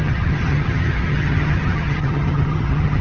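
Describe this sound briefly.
Steady low rumble of a car driving at highway speed: road and engine noise without a break.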